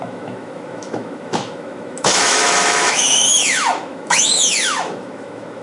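Electric mini chopper grinding roasted hazelnuts in two short pulses, the first about two seconds in and the second just after four seconds. Each pulse starts suddenly and its whine drops in pitch as the motor winds down. A couple of light clicks come before the first pulse.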